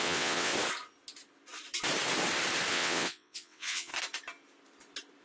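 Cordless circular saw cutting through thin steel sheet in two loud, harsh passes, the first ending about half a second in and the second lasting just over a second. Light metallic knocks and clanks follow as the cut sheet is handled.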